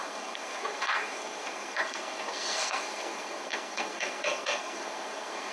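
Sharp, irregular clicks and clinks of brass rifle cases being picked from and set back in a plastic loading block and held up under a bench powder measure as each case is charged with powder.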